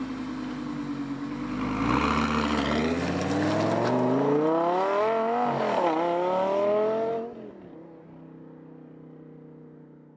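Supercharged Lamborghini Gallardo LP560-4 V10 accelerating hard as it drives away, its engine note climbing steadily with one gear change about five and a half seconds in. The sound then drops away sharply about seven seconds in.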